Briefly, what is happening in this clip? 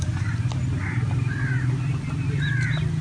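Birds calling over and over in short, arched chirps above a steady low hum.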